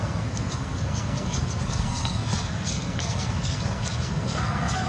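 Outdoor ambience: a steady low rumble under a run of quick, high chirps, with a short wavering call about four and a half seconds in.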